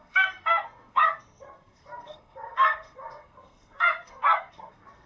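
Dog barking at the kennel fence: about six loud, sharp barks in quick clusters, with fainter barks in between.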